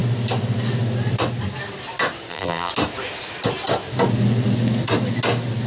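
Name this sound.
hammer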